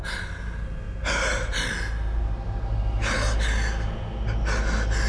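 An actor's sharp breaths or gasps, heard as several short hissing bursts a second or so apart, over a low steady hum.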